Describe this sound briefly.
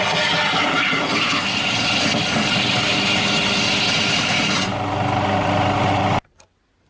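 Einhell belt sander running, with a steel vise part pressed against the abrasive belt: a loud grinding rasp over the motor's hum.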